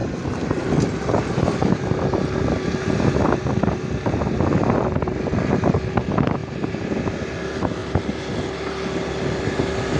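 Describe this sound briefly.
Road and engine noise from a moving vehicle, with wind buffeting the phone's microphone in irregular gusts.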